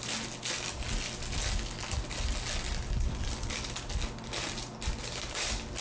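Small plastic accessory bag crinkling and crackling in the hands as it is worked open, with irregular crackles, a sharper crackle near the end, and low handling bumps.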